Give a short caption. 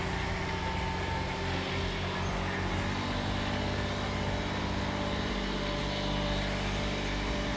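Engine of a Toro TriFlex triplex greens mower running steadily as the mower is driven off.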